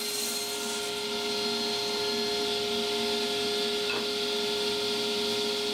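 Shop power tool running steadily, a constant motor hum with a hiss on top, as a piece of wood is worked against it. A light click about four seconds in.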